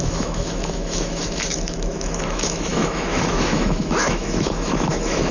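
Winter jacket fabric rustling as hands handle and shift jackets on hangers, with scattered small knocks and a louder rustle about three and a half seconds in.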